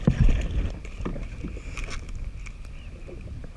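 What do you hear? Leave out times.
Small waves slapping and sloshing against the hull of a drifting jet ski, with the clicks of a spinning reel being wound.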